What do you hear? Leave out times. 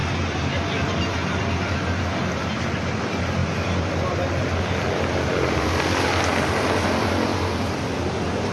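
Steady, loud fan noise from large evaporative air coolers, with faint, indistinct loudspeaker speech underneath.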